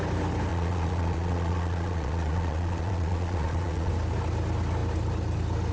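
Lycoming GO-480 geared six-cylinder engine and propeller of a Helio Courier running steadily, heard from inside the cabin as a loud, even, low drone.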